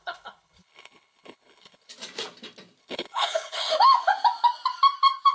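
A person laughing in high, quick repeated bursts, loud, starting about three seconds in and cut off abruptly at the end. Before it, a brief voice and a short scuffling noise.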